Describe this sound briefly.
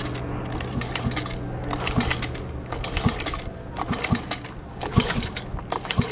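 Irregular clicking, knocking and scraping of a hand tool and plastic parts being worked at the fuel tank filler of a two-stroke leaf blower.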